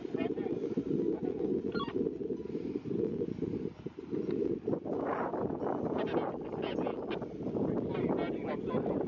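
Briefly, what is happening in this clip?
Wind buffeting the microphone in a steady, loud rumble, with muffled, indistinct voices breaking through now and then.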